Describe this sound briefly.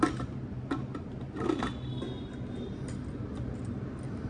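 Kitchen work at the stove: an aluminium pressure cooker and its lid being handled and closed, with metal utensils clinking and knocking many times over a steady low hum.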